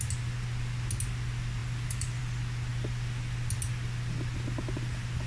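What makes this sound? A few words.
computer mouse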